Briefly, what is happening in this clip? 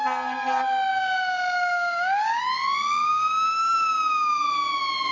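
Fire truck siren wailing.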